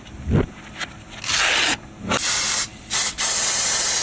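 Aerosol spray-paint can hissing in four bursts, the last one long. A low thump comes early and a sharp click just before the second burst.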